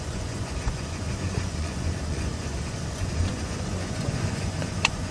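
Open safari vehicle driving on a dirt road: a steady low rumble of engine and tyres on gravel, with a brief click about five seconds in.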